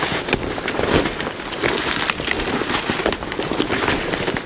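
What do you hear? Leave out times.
Pushing through dense spruce undergrowth on foot: branches scraping against clothing and the camera, with dry twigs and deadwood snapping underfoot in snow. Many sharp cracks sound over a constant rustle.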